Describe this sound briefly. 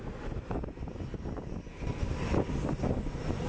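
ATR twin-turboprop airliner climbing out after takeoff and passing overhead at takeoff power.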